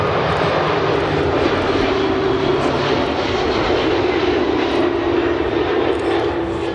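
Airbus A330 jet engines on final approach and touchdown, passing close by: a loud steady rush with a whining tone that slowly falls in pitch as the airliner goes past.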